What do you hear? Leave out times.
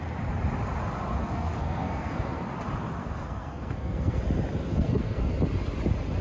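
Wind gusting on the microphone, with cars passing now and then on the two-lane highway alongside.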